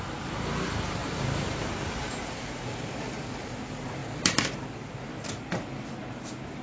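Steady background noise, like distant road traffic. About four seconds in, a quick pair of sharp clicks, then two more single clicks, as tools and hands handle the metal amplifier chassis.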